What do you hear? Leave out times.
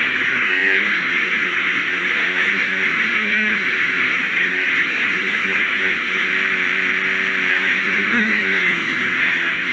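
Small engine running steadily as the vehicle moves, its pitch dipping and recovering a few times, under a strong steady hiss.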